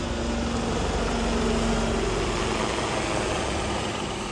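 Two military helicopters flying past: a steady low rotor and engine drone that swells to its loudest about two seconds in, then slowly fades, with a held hum in the first two seconds.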